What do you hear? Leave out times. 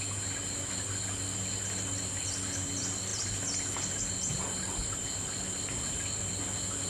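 Chorus of rainforest insects.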